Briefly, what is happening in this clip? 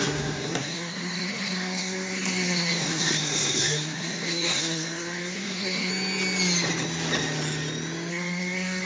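Celery being juiced in a centrifugal juicer: the motor runs with a steady whine.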